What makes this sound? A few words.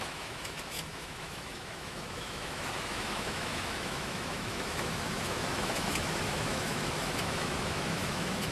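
knife carving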